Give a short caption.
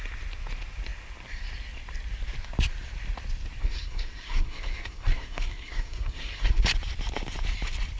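Running footsteps on pavement picked up by a camera carried by the runner, with irregular knocks from each stride jolting it over a low rumble.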